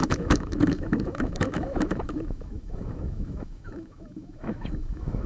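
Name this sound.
balloon payload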